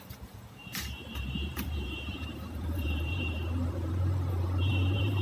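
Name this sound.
vehicle engine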